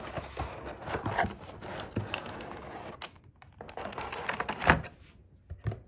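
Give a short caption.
Unboxing sounds: cardboard and plastic packaging being handled, crinkled and torn open in irregular rustling bursts, with sharp taps and knocks as the box and a clear plastic tray are moved on the table.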